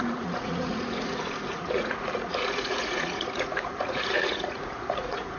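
Chicken broth pouring in a thin stream from a carton into a pot of broth and vegetables, splashing into the liquid, briefly louder a little past four seconds in.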